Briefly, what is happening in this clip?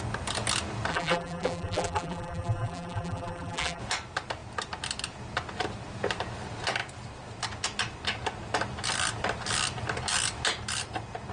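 Ratchet wrench clicking in short irregular runs as the nuts holding the recoil starter onto a Subaru EA190V engine's studs are tightened.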